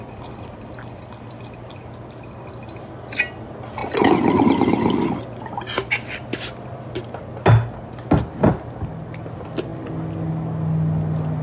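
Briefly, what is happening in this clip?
Water bong bubbling as smoke is drawn through it.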